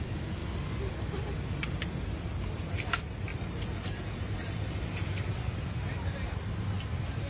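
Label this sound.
spoon and bowl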